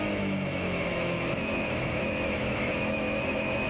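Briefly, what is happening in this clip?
Porsche 996 GT3 Cup's flat-six engine heard from inside the cockpit at racing speed. Its pitch falls under braking and climbs again on acceleration, several times over.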